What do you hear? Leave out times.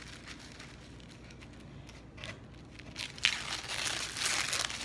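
White wrapping paper being crinkled and torn by hand as a package is unwrapped.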